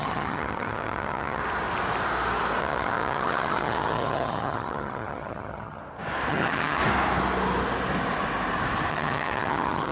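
Road traffic: a car driving by with tyre and engine noise that swells and fades, breaking off suddenly about six seconds in before another car pass swells up.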